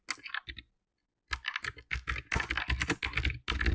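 Typing on a computer keyboard: a few scattered keystrokes, a pause of about a second, then a quick, dense run of keystrokes.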